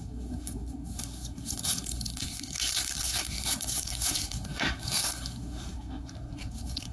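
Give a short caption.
Plastic wrapping being torn and crinkled off a small pack of game cards.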